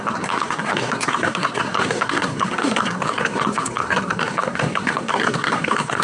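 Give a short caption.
Hooves of three Shetland ponies clip-clopping on a tarmac road, a quick, uneven patter of overlapping hoofbeats.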